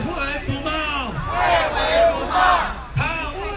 Zhongxiao E. Rd., Taipei City - Occupied Executive Yuan
University students occupied the Executive Yuan
Binaural recordings
Zhongzheng District, Taipei City, Taiwan, 23 March 2014, 21:00